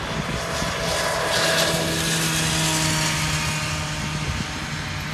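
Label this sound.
bicycle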